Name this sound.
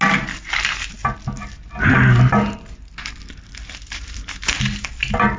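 bubble wrap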